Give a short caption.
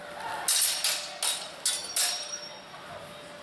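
Longsword blades clashing in a fencing exchange.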